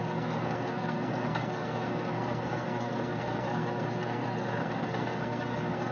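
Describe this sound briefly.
12-inch Atlas/Craftsman lathe running steadily in back gear at slow speed with the half nut engaged, taking an internal threading pass, its motor and gearing giving a steady hum with a few fixed tones.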